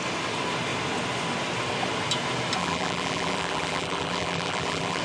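Dough for Chinese fried dough cakes (youbing) deep-frying in a pot of hot oil: a steady sizzle, with a couple of small pops about two seconds in.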